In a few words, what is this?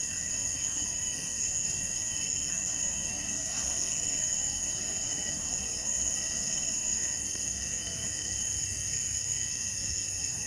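insects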